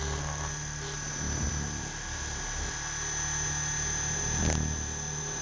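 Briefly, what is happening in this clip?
T-Rex 600 radio-controlled helicopter in flight, heard from a camera mounted on it: a steady high whine over the low thrum of the rotor drive, which swells and eases as the helicopter manoeuvres. A few brief sharp clicks.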